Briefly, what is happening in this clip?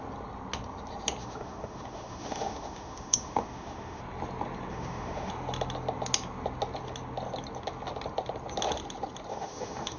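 Small clicks and taps of fingers handling plastic connectors and wires while a lead is pushed into an RC model truck's radio receiver. The clicks are scattered and irregular.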